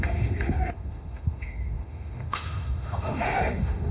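A baseball bat hits a pitched ball once, a single sharp crack about two and a half seconds in, followed by spectators' voices shouting.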